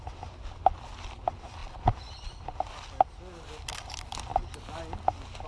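Footsteps of someone walking along a grassy dirt bush track, a soft step or crunch roughly every half second to second, over faint voices.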